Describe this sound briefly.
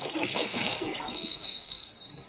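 Hooked salmon trout splashing at the water's surface close to a landing net, in four short bursts of splashing.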